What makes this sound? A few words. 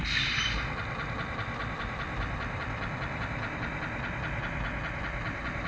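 model locomotive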